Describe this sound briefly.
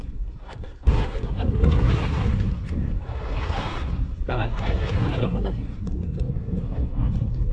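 Wind buffeting the microphone in a steady low rumble over shallow water sloshing.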